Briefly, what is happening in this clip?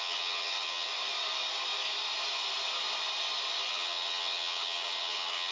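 BR Standard Class 4 4-6-0 steam locomotive 75069 releasing steam.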